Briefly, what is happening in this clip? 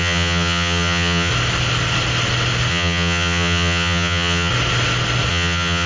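Propeller engine of a small aircraft running steadily in flight, with a steady rush of air behind it.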